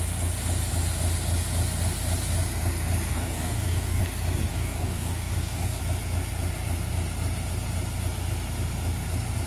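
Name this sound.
combine harvester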